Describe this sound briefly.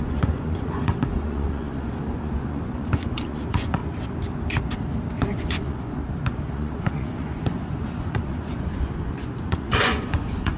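Basketball being dribbled on an outdoor hard court, an uneven run of sharp bounces.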